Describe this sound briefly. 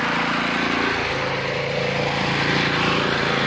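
Old John Deere walk-behind snowblower's single-cylinder engine running steadily under load while it clears heavy wet snow.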